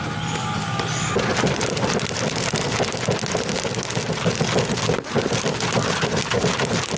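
Charcoal fire crackling and popping under a banana-stem wrapped fish roasting on the coals; the crackle thickens about a second in, with one sharp pop about four and a half seconds in.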